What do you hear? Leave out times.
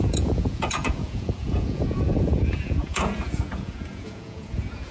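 Steel spanners clinking on a nut as a tow coupling's mounting nut is tightened by hand.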